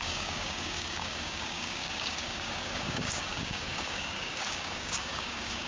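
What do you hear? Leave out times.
2009 Infiniti G37's 3.7-litre V6 running at low revs while the car rolls slowly across the lot.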